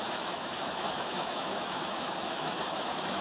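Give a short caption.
Small waterfall cascading between boulders into a creek, a steady rushing of falling water.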